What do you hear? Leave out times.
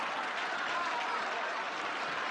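Studio audience applauding steadily, with some voices and laughter mixed in.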